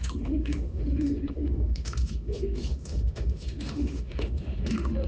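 A person chewing a mouthful of cheese-topped seasoned fries close to the microphone: faint, irregular chewing sounds.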